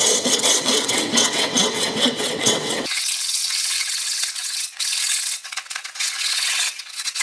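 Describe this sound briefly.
Metalworking on a steel square tube.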